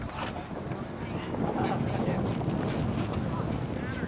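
Wind buffeting the camcorder microphone as a low rumble that grows louder about halfway through, with faint voices.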